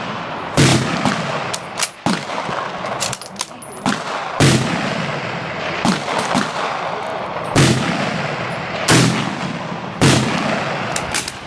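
About a dozen rifle shots at irregular intervals of a second or two, sharp cracks of differing loudness, each trailing off in a short echo. Among them is the 1943 Mosin-Nagant 91/30, a 7.62×54R bolt-action rifle. Some shots come too close together for one bolt-action rifle, so other guns on the range are firing too.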